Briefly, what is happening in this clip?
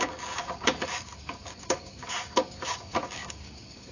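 Irregular clicks and light metallic knocks of hand tools and metal parts being handled during reassembly of a small Briggs & Stratton engine, some strikes ringing briefly, in clusters with short pauses.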